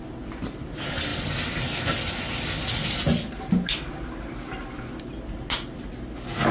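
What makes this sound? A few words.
kitchen sink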